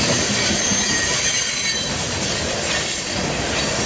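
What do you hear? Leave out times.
Loaded coal hopper cars rolling past close by: a steady loud rumble and clatter of steel wheels over the rail.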